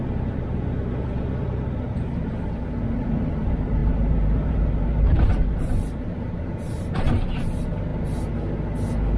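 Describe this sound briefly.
MAN TGX truck's diesel engine and road noise heard from the cab while driving.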